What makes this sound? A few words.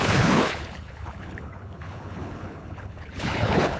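waves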